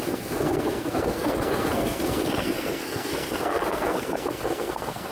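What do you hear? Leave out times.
Strong wind buffeting the microphone of a rider on a moving motorbike, a gusty rumble over the steady motorbike and road noise.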